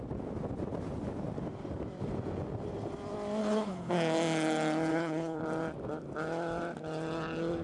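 Volkswagen Golf Mk1 rally car on a gravel stage: a rough rushing noise as it approaches, then its four-cylinder engine note comes in loudly about three seconds in, drops in pitch as the car passes close by, and stays at high revs, with a couple of short breaks, as it drives away.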